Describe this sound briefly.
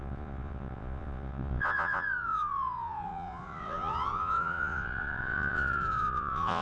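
Sirens of several emergency vehicles, including a fire department ambulance, wailing and yelping over one another, their pitch sweeping up and down.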